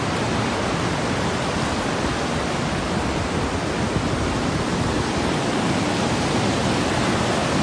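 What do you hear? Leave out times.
Steady rush of a mountain stream running over rocks and small cascades.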